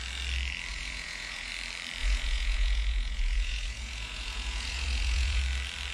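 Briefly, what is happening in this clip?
Heiniger electric dog clipper running steadily while shaving matted coat from a dog's belly, giving a constant high buzzing hum.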